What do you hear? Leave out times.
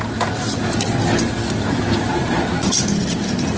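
Light metallic clinks and taps as pressed-steel oil-filter end caps are handled and fitted onto rings of pleated paper filter media, over a steady low rumble.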